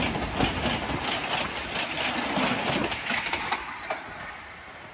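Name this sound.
train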